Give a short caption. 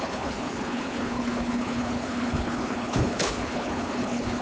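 Drying fans and dehumidifiers running to dry out a flood-soaked room.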